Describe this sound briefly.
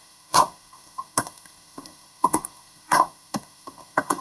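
Computer keyboard keystrokes as a password is typed.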